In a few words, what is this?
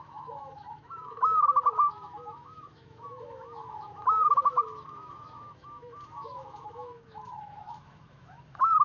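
zebra dove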